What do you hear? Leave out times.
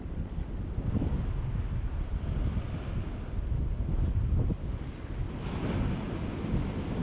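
Ocean waves breaking and washing over coastal rocks, with wind buffeting the microphone.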